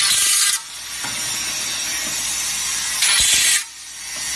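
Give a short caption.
A twin-spindle CNC ladder drilling machine at work on an aluminium ladder rail.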